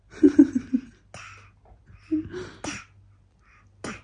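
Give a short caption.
A baby making short, breathy babbling sounds and huffs in about six separate bursts, with two brief voiced babbles among them.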